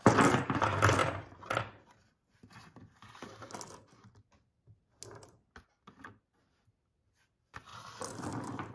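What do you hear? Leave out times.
Brass-cased .223 Remington rifle cartridges (Federal American Eagle 55-grain FMJ) clinking against one another and clattering on a wooden tabletop as they are tipped out and pushed around by hand. The clatter comes in four bouts.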